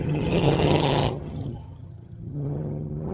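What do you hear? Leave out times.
Several muscle cars accelerating hard away one after another, their engines revving with pitch climbing through each pull.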